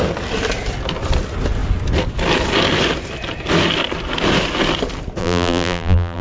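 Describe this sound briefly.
Irregular rustling, scraping and knocking of close handling noise: a jacket sleeve rubbing near the microphone while fish are put into a plastic cooler.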